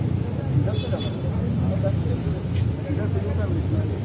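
Indistinct voices of several people talking over a steady low rumble of road traffic.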